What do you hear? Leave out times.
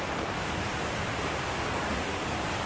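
Waterfall: falling water rushing in a steady, loud, unbroken roar.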